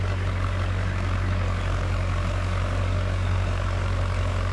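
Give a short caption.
Tractor engine running steadily while ploughing a rice paddy.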